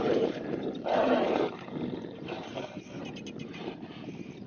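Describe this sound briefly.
Tigers roaring as they fight.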